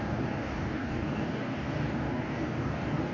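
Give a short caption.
Machinery running steadily: a continuous engine-like drone that holds the same pitch and level throughout.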